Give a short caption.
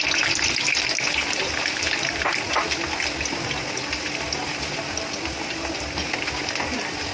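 Cubes of tofu frying in shallow oil in a ceramic frying pan.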